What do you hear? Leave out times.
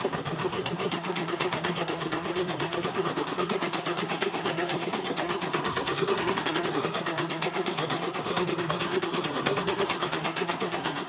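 CNY E900 computerized embroidery machine stitching a design: the needle clatters rapidly and evenly, with a whine that steps up and down in pitch.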